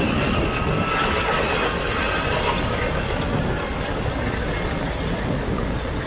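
Steady diesel rumble of heavy earthmoving machinery: a crawler loader driving close by, with a Sumitomo 490 excavator digging and swinging behind it.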